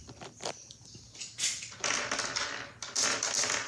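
Rustling and light tapping from hands handling things close to the microphone: a few quick clicks, then several short bursts of rustle in the second half.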